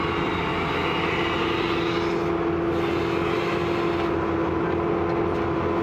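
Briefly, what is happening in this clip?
Diesel engine of a Kobelco SK120 crawler excavator running steadily under load as the machine lifts a full bucket of soil and swings it over a dump truck, with a constant droning tone over a low rumble.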